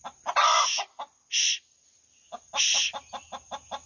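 A hen calling: a few loud squawks, then from about three seconds in a quick run of clucks, about five a second. This is the fussing a hen often makes when another hen is in the nest box she wants to lay in.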